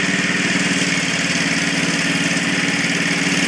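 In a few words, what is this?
garden tractor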